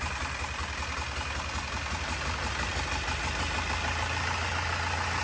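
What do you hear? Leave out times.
Boat engine running loud and steady with a strong deep hum.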